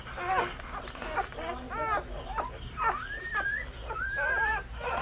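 Two-day-old Labrador puppies squeaking and whining while nursing at their mother's teats: a rapid string of short, high calls, with a couple of longer rising whines about three and a half to four and a half seconds in.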